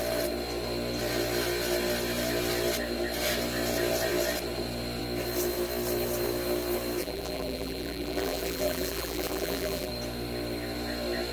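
Small bench polishing wheel motor running steadily, with the steel revolver hammer pressed against the wheel in passes so that a scratchy rubbing rises and eases every few seconds as pits are worked out and the brushed finish is put back.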